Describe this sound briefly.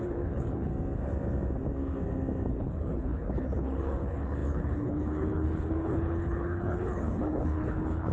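Kawasaki Ninja 250R's parallel-twin engine pulling the bike along, its pitch climbing and falling with throttle and stepping sharply at several gear changes. Wind rushes over the microphone underneath.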